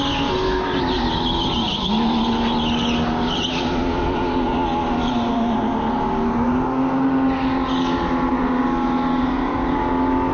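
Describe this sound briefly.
Electric go-kart racing: the kart's motor whine rising and falling with speed, and the tyres squealing through the corners several times.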